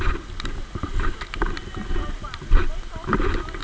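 Footsteps and splashes on a wet, muddy streamside trail, with irregular taps and knocks and a low rumble from the moving camera.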